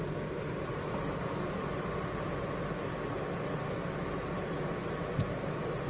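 Steady low rumbling background noise with a faint hum, and a single click about five and a half seconds in.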